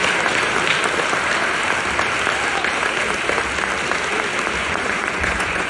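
Audience applauding, a dense steady clapping that eases slightly in level toward the end.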